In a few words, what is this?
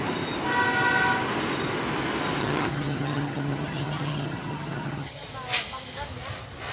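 street traffic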